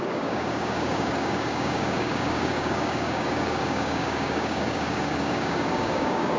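Steady machinery noise: a low engine hum under a broad rushing noise. About six seconds in, the hum drops away and a steady higher tone takes over.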